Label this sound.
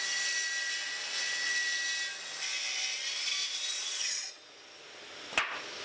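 circular saw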